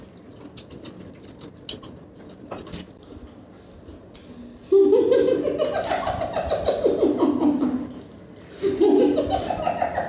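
Small clicks and rustles of eating and handling pizza, then two bouts of wordless, closed-mouth laughter: one about five seconds in lasting about three seconds, the other starting near the end.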